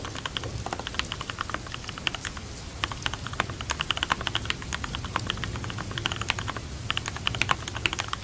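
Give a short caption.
Typing on a computer keyboard in quick, irregular runs of key clicks with short pauses, over steady rainfall.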